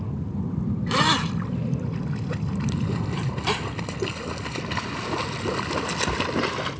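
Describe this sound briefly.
Water sloshing and splashing around a Doberman puppy wading in shallow lake water, over a steady low rumble.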